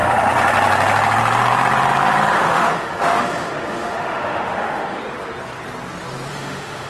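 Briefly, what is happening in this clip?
Chevrolet Corvette Sting Ray's 396 big-block V8 pulling away under throttle, its pitch dipping and rising.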